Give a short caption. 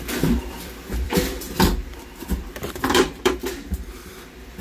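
Plastic knocks and clicks of a replacement ice-machine water pump assembly being handled and pushed up into its mount, an irregular string of sharp knocks.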